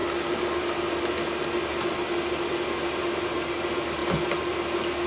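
A steady electrical hum with a faint hiss, from running shop equipment. A few faint light ticks, mostly in the second half, as the metal clamping nut is turned by hand.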